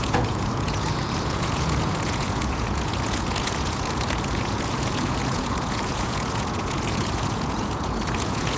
Contención Island Day 23 inner north - Walking to the sounds of Contención Island Day 23 Wednesday January 27th
The Poplars High Street Hawthorn Road Back High Street West Avenue Ivy Road
At the back of a car park
behind a church
one car
Unseen
a dunnock sings from undergrowth
Woodpigeons display on the rooftops
the male’s deep bow and tail lift
People walk along the street
looking ahead most don't see me
one man does he gives me a thumbs up